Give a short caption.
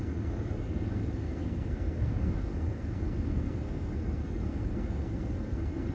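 Steady low rumble of tyre and engine noise inside a moving vehicle's cabin while driving.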